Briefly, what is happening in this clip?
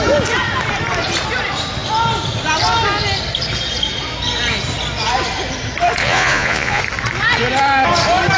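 Basketball bouncing on a hardwood gym floor during play, with voices of players and spectators ringing through a large gym. Short high squeaks come now and then.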